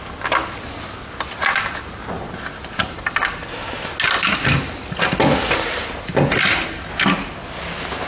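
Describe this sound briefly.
Scattered clicks, knocks and rattles of hands working a plastic intake manifold loose in the engine bay, with a metal spanner clinking against parts.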